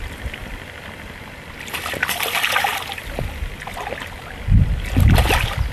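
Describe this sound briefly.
A hooked fish splashing and thrashing at the surface of shallow river water in three bursts, the last the heaviest, as it is played toward a landing net.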